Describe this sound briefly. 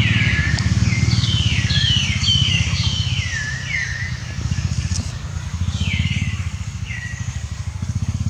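Birds calling in forest: many short, high, whistled calls that sweep downward, repeated over and over. A low rumble sits underneath.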